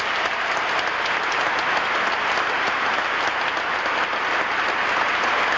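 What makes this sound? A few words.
applause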